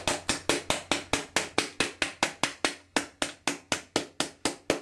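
Small hammer tapping quickly and steadily, about four or five blows a second, driving the bent-back end of a taxidermy neck wire into a goose's body form.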